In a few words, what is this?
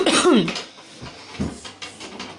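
cough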